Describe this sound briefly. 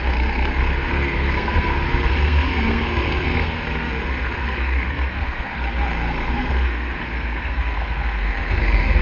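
Go-kart engine running flat out on a lap, its pitch rising and falling as it accelerates out of corners and eases off into them, over a steady low rumble.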